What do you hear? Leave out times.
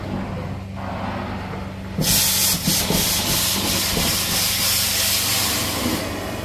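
Carpet-cleaning extraction machine running through its wand and vacuum hose: a steady hum under a rushing suction hiss.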